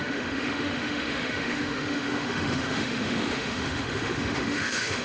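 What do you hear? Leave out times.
Freight train tank cars rolling past close by: a steady rumble of steel wheels on rail with clickety-clack over rail joints.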